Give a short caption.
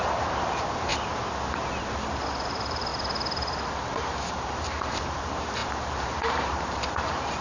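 Tennis balls struck by rackets and bouncing on a hard court during a rally: sharp, scattered pops.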